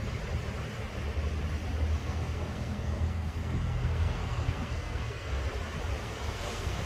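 Small waves washing onto a sandy beach, over a steady low rumble.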